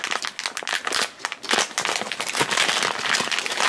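Pink plastic blind-bag wrapper crinkling as hands tear it open and pull a figure out, a dense run of crackles.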